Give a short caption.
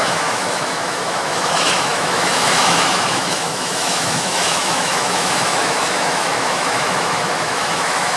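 Heavy storm surf breaking on a rocky shore: a continuous rushing noise that swells and eases, with strong wind blowing across the microphone.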